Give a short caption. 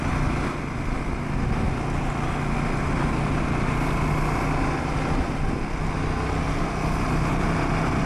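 Royal Enfield Himalayan 450's single-cylinder engine running steadily while riding, under an even rush of wind and road noise.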